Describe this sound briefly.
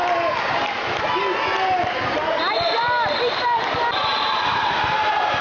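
Live sound of an indoor basketball game on a hardwood court: a basketball bouncing, many short sneaker squeaks, and players and spectators talking and calling out.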